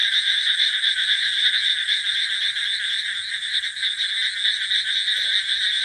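Steady, dense night chorus of many frogs calling at once, a fast high-pitched trilling that never pauses.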